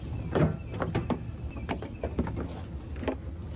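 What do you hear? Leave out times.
Ford Fiesta headlight assembly being worked loose and pulled out of the front end: irregular plastic clicks and knocks.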